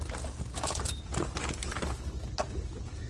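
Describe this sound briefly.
Rustling and irregular knocks of kayak seats and a pad being stuffed into a heavy plastic carry bag, over a steady low hum.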